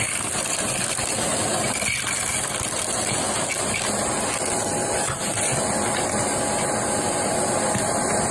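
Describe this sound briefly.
Shark vacuum cleaner motor running steadily, with irregular clicks and rattles as small debris (beads, sequins, glitter) is sucked up.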